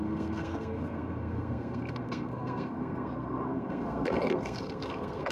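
Biting into a crispy breaded chicken tender and chewing: a loud crunch about four seconds in, then a short sharp crack about a second later.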